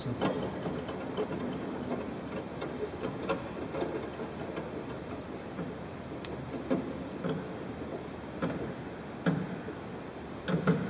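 Electrical marker tape being pulled off its roll and wrapped around a wire bundle tied to a fish tape, with scattered small clicks and crackles from the tape and the handling.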